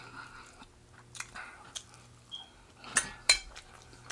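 A person chewing and eating food close to the microphone, with scattered light clicks and two sharper clicks about three seconds in.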